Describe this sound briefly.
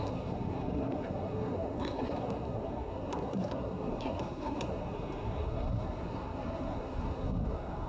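Steady rush of wind and sea, with low gusts on the microphone and scattered sharp clicks and taps as bait fish are cut with a serrated knife on a wooden pier railing.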